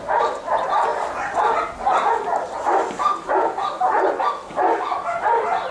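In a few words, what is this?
dog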